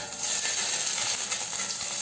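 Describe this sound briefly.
Green chillies sizzling and frying in hot mustard oil in a steel kadai, stirred with a spatula that clicks now and then against the pan.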